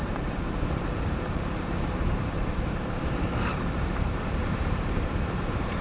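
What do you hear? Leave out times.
A road vehicle driving along.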